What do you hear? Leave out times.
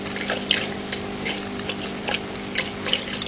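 Electric cat water fountain running: its pump hums steadily under water trickling down the dome. A cat laps at the stream, adding many short, irregular wet splashes.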